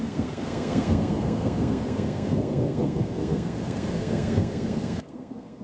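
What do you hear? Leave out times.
Close thunder.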